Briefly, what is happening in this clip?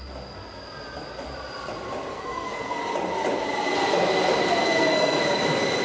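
Train passing close by.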